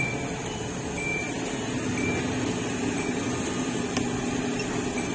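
Suzuki Every's in-cabin warning chime beeping about twice a second over a steady hum, with a single click about two-thirds of the way through.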